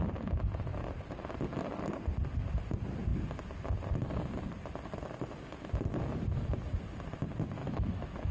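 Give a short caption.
Large aerial fireworks display: a dense, continuous barrage of bangs from shells launching and bursting, overlapping and running together with no break.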